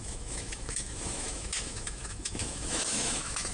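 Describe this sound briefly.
A thin clear piece of plastic bottle crinkling and crackling in the hands as it is rolled into a sleeve.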